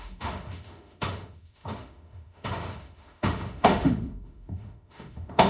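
A series of sharp knocks or bangs, about six of them at irregular spacing, the loudest about four seconds in and another near the end.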